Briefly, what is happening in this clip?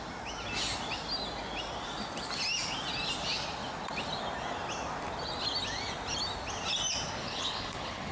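Small birds chirping and calling over and over, in short bursts, over a steady background hiss.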